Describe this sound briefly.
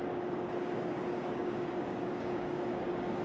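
Electric train moving through the station.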